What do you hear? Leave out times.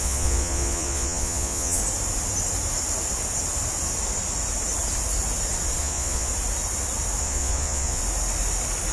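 Steady high-pitched insect chorus, one unbroken drone, with a low rumble underneath.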